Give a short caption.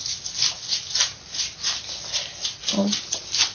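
Latex-gloved fingers rubbing together while working wet watercolour paint.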